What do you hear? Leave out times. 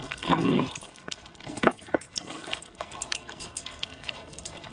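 Hands picking through a large metal platter of meat, with small scattered clicks and clinks. Two short pitched calls.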